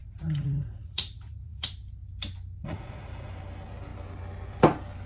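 Handheld butane torch being lit: the igniter clicks three times, then the flame catches and hisses steadily, with one louder click near the end.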